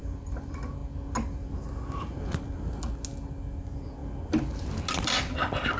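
Small clicks and taps of hands and a whip-finish tool working thread at a fly-tying vise, scattered and faint, with a louder run of clicks about four and a half seconds in, over a low steady hum.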